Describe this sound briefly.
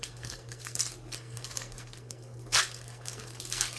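Foil wrapper of a Panini Certified basketball card pack crinkling as it is handled, with scattered clicks of cards and packs on the table.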